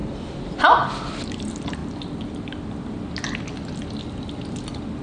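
A metal fork scraping a ceramic plate gives one short rising squeak about a second in, followed by a few faint clicks of cutlery, over a low steady hum.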